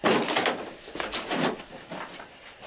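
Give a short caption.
Footsteps on gritty plaster debris.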